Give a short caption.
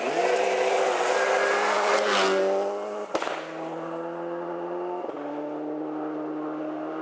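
Rally car on a gravel special stage. Gravel spray and engine noise come first.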